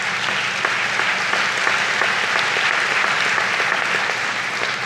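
Audience applauding: a dense patter of clapping that builds quickly as the speech stops, holds steady, and fades away near the end.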